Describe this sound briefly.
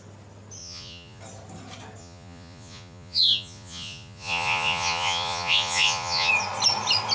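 Kecial kuning, a yellow white-eye, giving short sharp 'ciak' chirps: a few widely spaced calls for much of the time.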